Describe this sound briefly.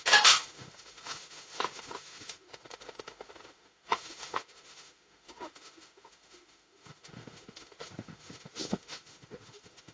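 Stiff charred T-shirt cloth rustling and crinkling as it is handled.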